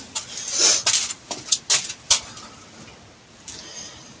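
A few light clicks and taps with some faint rustling, the sharpest about two seconds in: hands moving over the air cleaner and parts in a Ford Cortina's engine bay.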